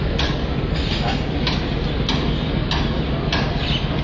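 A regular ticking, six sharp clicks about two-thirds of a second apart, over a steady low background rumble.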